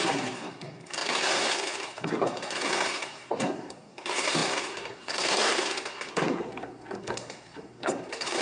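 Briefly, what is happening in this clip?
Manual chain hoist worked by hand.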